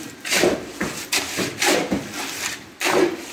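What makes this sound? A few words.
shovel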